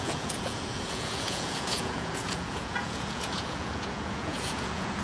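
Steady traffic noise of cars in a parking lot: an even rumble with no clear single event.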